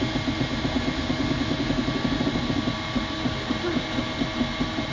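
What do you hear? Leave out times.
Ultimaker 3D printer printing: its stepper motors whine in several steady tones under a fast, even pulsing as the print head moves.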